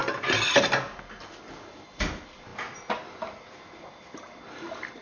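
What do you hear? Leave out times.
Kitchen clatter of a long metal spoon in a stainless steel mash tun, stirring in water-treatment salts to dissolve them.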